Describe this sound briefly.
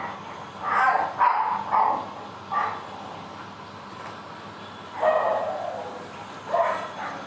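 A dog barking several times at irregular intervals, each bark short.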